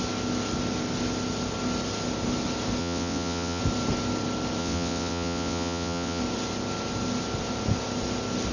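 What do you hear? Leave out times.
Motorboat engine running steadily at speed.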